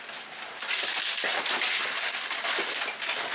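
Plastic wrapper of a Fig Newtons package crinkling as it is handled, a crackly rustle that starts about half a second in.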